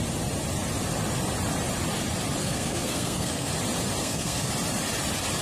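Heavy surf: big waves breaking in a steady rush of noise.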